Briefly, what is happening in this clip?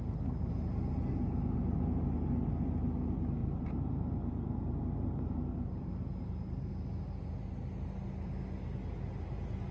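Detroit Series 60 six-cylinder diesel of a Freightliner Columbia truck idling with a steady, low hum.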